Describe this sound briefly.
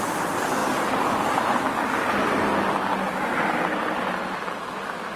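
Road traffic close by: cars passing.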